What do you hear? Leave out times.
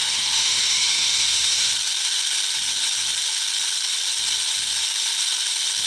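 A 3D-printed stacked planetary gearbox driven by a 5010 brushless motor, running steadily with no load and making a loud, harsh gear noise. Its printed gears are straight-cut and have not been lubricated yet; the maker puts the noise down to their high pressure angle, loose printed clearances and straight-cut teeth.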